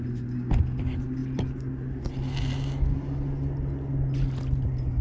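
An engine running steadily at an even pitch, stopping near the end, with two light knocks early in the run.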